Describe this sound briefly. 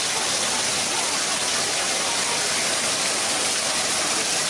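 Steady hissing, rushing background noise.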